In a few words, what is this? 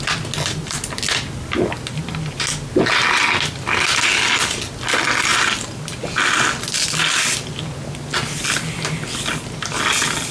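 foil wrapper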